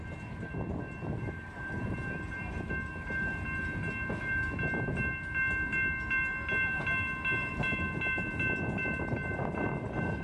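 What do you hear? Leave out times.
Train horn sounding over the rumble of the moving train.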